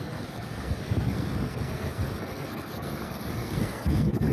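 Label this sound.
wind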